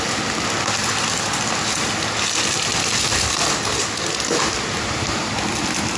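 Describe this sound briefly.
Hands unpacking a cardboard parcel and handling a product in clear plastic wrap: crinkling and rustling plastic film with scattered clicks and knocks of cardboard.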